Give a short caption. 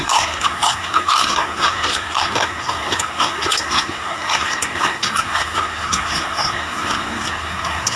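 Eating sounds close to the microphone: chewing and crunching on fried fish, with many short, irregular smacking clicks.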